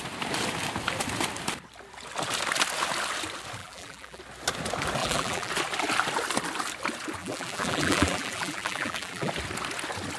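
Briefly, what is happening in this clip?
A dense flock of American white pelicans jostling in shallow water over fish scraps: steady splashing and sloshing with many small knocks and clicks.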